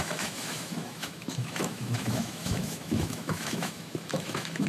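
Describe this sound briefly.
African grey parrot chicks shifting about on a paper towel: scattered soft taps, scratches and paper crinkles, irregular throughout.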